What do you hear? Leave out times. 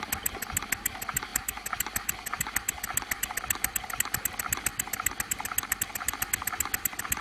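Stuart Score twin-cylinder model steam engine running, its exhaust beating in a fast, even rhythm with light mechanical clatter.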